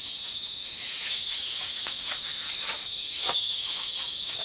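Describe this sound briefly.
A steady, high-pitched chorus of tropical forest insects.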